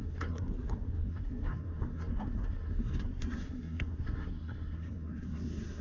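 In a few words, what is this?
trolling motor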